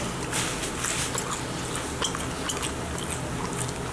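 A person chewing a fried onion ring with the mouth closed: faint, soft crunching with scattered small crackles, thickest in the first second or so.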